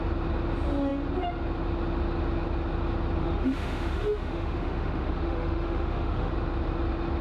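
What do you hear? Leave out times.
Diesel locomotive engines running as a train hauled by the prototype HST power car 41001 and class 37 locomotive 37 075 moves slowly through the station.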